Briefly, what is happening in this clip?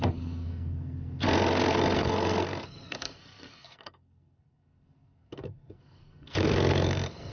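Cordless impact driver backing out seat-mounting bolts from the floor.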